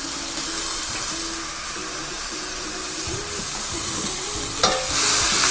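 Shallots, diced tomato and garlic paste sizzling in oil in a hot stainless steel sauté pan. A sharp click comes about four and a half seconds in, after which the sizzle is louder.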